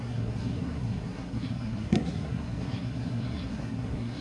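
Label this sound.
gymnastics mat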